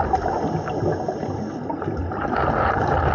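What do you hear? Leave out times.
Underwater ambience picked up by a diving camera: steady, muffled water rushing and gurgling.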